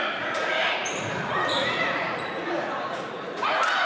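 Live basketball game sound in an echoing gym: the ball bouncing on the hardwood, a few short high sneaker squeaks, and indistinct shouting from players and spectators.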